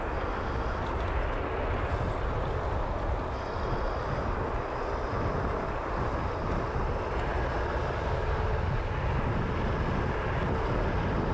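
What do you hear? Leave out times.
Riding noise from a Varla Pegasus electric scooter at speed: wind rushing over the microphone along with tyre and deck rumble.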